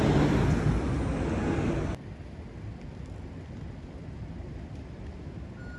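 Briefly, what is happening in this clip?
Street traffic.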